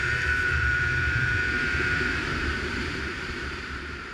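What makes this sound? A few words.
snowmobile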